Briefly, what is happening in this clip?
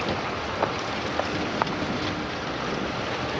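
Wind rushing over the microphone and road noise from a moving car, with a few short knocks.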